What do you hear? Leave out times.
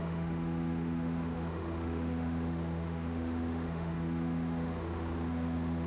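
The twin PT6A turboprop engines and propellers of a DHC-6 Twin Otter seaplane droning steadily in flight, heard from the cockpit: a low hum and several steady tones that swell and fade in a slow, regular throb. Power is back as the aircraft slows for its final approach.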